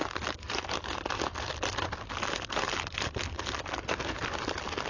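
Potato chips being crushed by hand inside a sealed Lay's crisp packet: the plastic bag crinkles and the chips crackle as they break, in a dense, irregular run of small cracks.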